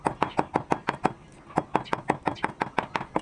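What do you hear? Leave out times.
A cleaver rapidly mincing a soft, wet mince on a thick round wooden chopping block.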